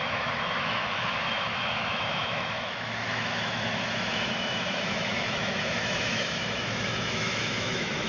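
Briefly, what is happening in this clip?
Jet airliner engines running close by as aircraft taxi and land, in a run of short clips whose sound changes abruptly at each cut; one segment is an Airbus A320 touching down on the runway, another a Boeing 777 freighter taxiing.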